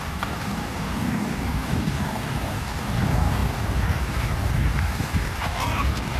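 A few faint goose-like honks from a flock of flamingos over a steady low rumble of outdoor noise.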